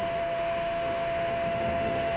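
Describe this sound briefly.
Electric ducted fan of a small foam RC jet running in flight, heard from a camera slung under the fuselage.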